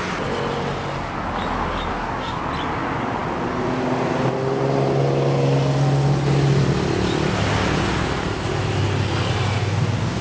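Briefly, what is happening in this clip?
Motorcycles and scooters passing by one after another, their engines rising and falling in pitch as each one goes past. The sound changes abruptly a few times where separate passes are cut together.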